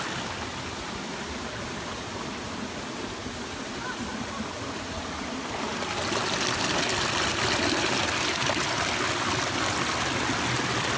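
Shallow rocky stream rushing over and around stones, a steady wash of water noise that grows louder and hissier about six seconds in.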